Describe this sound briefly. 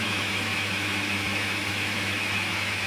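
Hoover Dynamic front-loading washing machine on its final rinse: the motor turns the drum of wet laundry with a steady hum and hiss.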